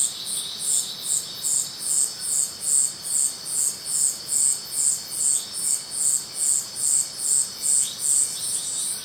Iracambi - loud declination
recorded at Iracambi, a NGO dedicated to preserve and grow the Atlantic Forest